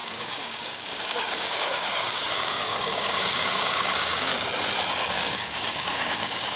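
Clockwork tinplate model railcar running along garden railway track: the steady running noise of its spring-driven motor and wheels on the rails, louder from about a second in as it passes close, easing off near the end.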